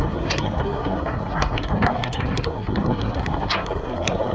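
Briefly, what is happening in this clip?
Rainstorm squall: strong wind buffeting the camera microphone with a continuous low rumble, and irregular sharp ticks of raindrops striking close to the microphone.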